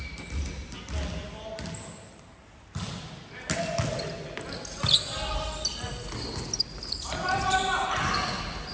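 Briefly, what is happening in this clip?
Indoor volleyball between rallies: players' voices echo around a large gym hall, with a volleyball bouncing on the wooden floor and short high squeaks of shoes on the court.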